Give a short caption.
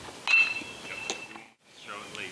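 Metal baseball bat striking pitched balls, three separate hits, each a sharp ping with a brief ring.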